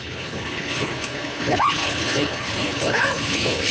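Twin-engine turboprop airliner flying low overhead, a steady drone that grows louder. Children call out briefly over it.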